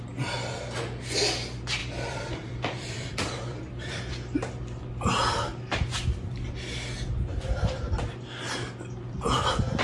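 A man breathing hard and gasping during burpees with push-ups, with short thuds of hands and feet landing on the mat. A steady low hum runs underneath.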